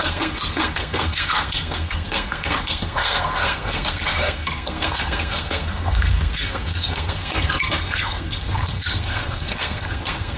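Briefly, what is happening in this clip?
Close-miked eating sounds: wet chewing and lip smacking in short, frequent clicks.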